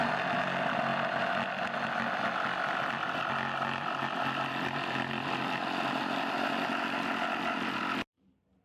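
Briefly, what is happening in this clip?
Corded Skil electric jigsaw cutting through a pine board.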